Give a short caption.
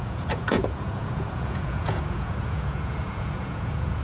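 Socket screwdriver undoing the mounting screws of a Bosch 12 V power-window motor.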